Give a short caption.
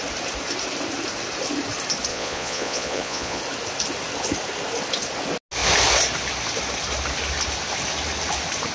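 Heavy rain falling steadily on trees and garden foliage: an even hiss with scattered drops.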